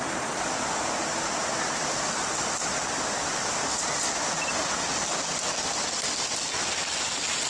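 Steady outdoor hiss, with scattered light clicks that grow louder and more frequent toward the end.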